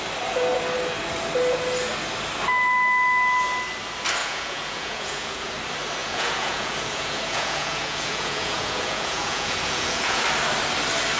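Race start signal: three short beeps about a second apart, then a longer, higher and louder beep about two and a half seconds in. After it, a field of electric 1/12-scale RC pan cars runs off the start with a steady whir of motors and tyres.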